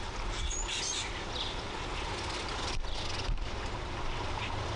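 Wind buffeting the microphone: a loud, uneven low rumble that swells and dips, with a sudden break about three seconds in.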